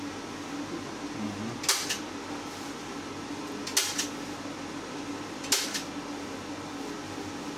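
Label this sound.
palette knife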